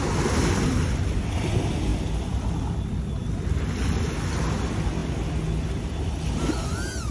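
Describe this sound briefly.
Sea surf washing in against shore rocks in repeated swells, with wind buffeting the microphone.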